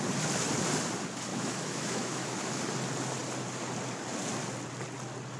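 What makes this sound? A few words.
boat wake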